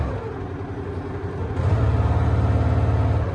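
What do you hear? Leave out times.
Long-tail boat's engine running, its throttle opened and eased.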